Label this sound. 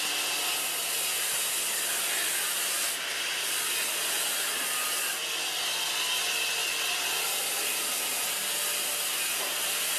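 band saw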